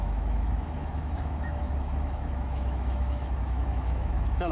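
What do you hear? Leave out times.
Insects trilling steadily in a constant high-pitched chorus, with a low rumble underneath.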